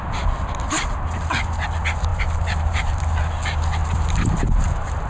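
Small chug dog (chihuahua-pug cross) giving a couple of short, high yelps while playing, over a steady low rumble and scattered rustles and clicks. A loud low double bump comes just before four and a half seconds in.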